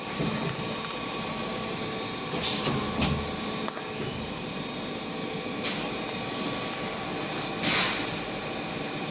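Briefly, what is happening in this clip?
Matsuura H.Plus-405 horizontal machining center running through a pallet change: a steady machine hum with a few fixed tones, and several short hissing bursts spread through it.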